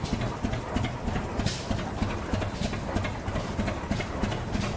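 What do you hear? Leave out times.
Antique engine running at a steady speed with a regular knocking rhythm.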